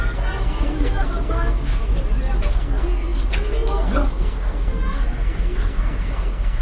puttgarden, station
at the station, final stop, a train passing by to make a turn - people walking to the station exit
soundmap d - social ambiences and topographic field recordings
13 August 2010, ~19:00